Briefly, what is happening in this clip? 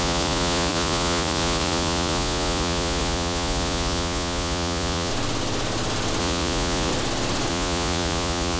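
Sunflower seed processing machinery running steadily: a constant low mechanical hum from vibrating separator decks, under an even hiss of seeds and kernels streaming across the screens.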